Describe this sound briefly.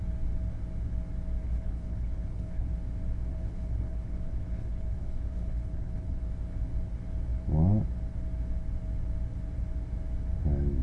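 Steady low electrical hum with a faint constant tone above it, the background noise of a computer recording setup.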